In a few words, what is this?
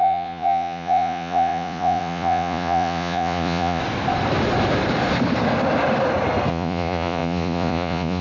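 freight train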